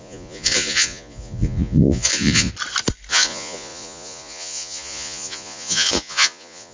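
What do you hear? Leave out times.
Hand staple gun firing staples through mesh netting into a wooden post: a series of sharp snaps, often in quick pairs, with rustling and handling noise between them.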